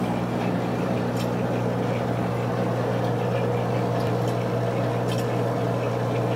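Aquarium filter pump running with a steady low hum, with faint scattered watery ticks from the filter's water flow.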